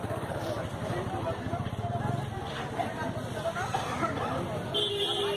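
People talking in the background of an open-air market, with a short horn toot near the end.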